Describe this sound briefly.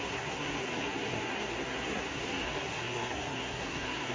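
Glassblowing bench torch burning at a large flame, a loud steady hiss as a glass bubble on a blowpipe is heated in it.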